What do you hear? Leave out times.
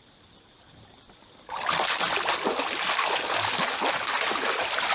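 Water splashing as a hooked fish is fought on a rod beside a kayak.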